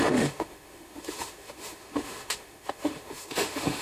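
Cardboard box shoved aside with a brief scraping rustle, followed by scattered light knocks and clicks of handling.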